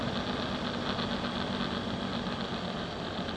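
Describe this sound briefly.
Motorcycle engine running at road speed with wind noise rushing over the camera. The engine note shifts slightly in pitch as the speed changes.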